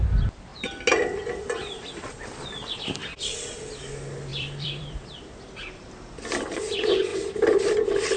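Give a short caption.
A plastic spoon stirring and scraping crystals around in water in an aluminium pot, in repeated strokes with clinks against the metal.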